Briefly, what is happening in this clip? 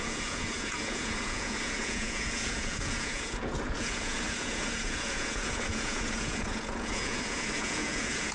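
A mountain bike riding along a dirt singletrack trail: a steady rush of tyre and trail noise, with small clicks and rattles from the bike as it rolls over bumps.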